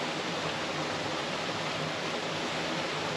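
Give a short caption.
Stream water rushing steadily.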